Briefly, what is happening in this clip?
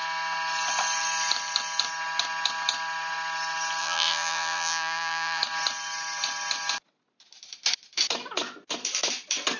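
Cordless drill running in long, steady whines as it drives screws into pine boards.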